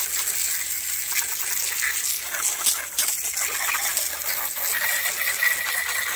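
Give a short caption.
Jet from a garden hose spray nozzle hissing and spattering against the plastic underside of a robot lawn mower, rinsing grass clippings off its blade disc and treaded wheels.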